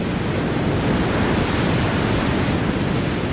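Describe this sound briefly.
Sea surf washing onto a shore.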